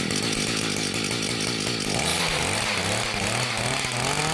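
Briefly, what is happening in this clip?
Shindaiwa 26 cc two-stroke brush cutter engine starting up and running.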